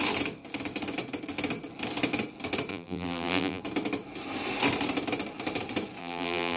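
Strike train of a Seikosha 8-day clock movement running free with its fan governor removed: the wheels whirr and clatter very fast as the strike mainspring lets down.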